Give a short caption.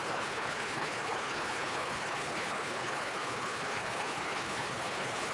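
Heavy downpour: a loud, steady hiss of rain pouring onto waterlogged ground.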